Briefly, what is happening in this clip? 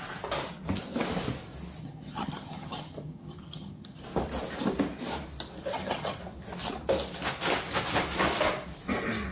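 Cardboard packaging being handled and opened: irregular rustling, scraping and knocking of cardboard.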